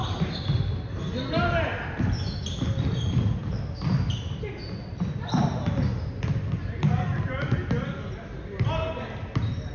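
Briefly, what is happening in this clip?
A basketball game in a gym: the ball bouncing on the hardwood court while players and spectators call out, the sounds echoing in the large hall.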